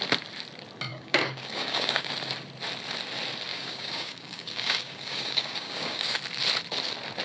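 Thin black plastic shipping bag crinkling and rustling as it is cut open with scissors and pulled apart by hand, with a sharp click about a second in.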